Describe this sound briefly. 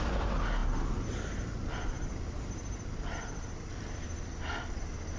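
A car passing close by in the opposite direction.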